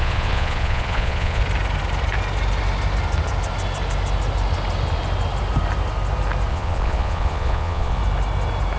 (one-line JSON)
{"title": "Old Sarum Airfield, Laverstock, UK - 023 Helicopter drone", "date": "2017-01-23 13:48:00", "latitude": "51.10", "longitude": "-1.78", "altitude": "72", "timezone": "GMT+1"}